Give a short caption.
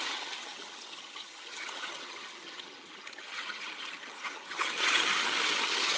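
Sea surf.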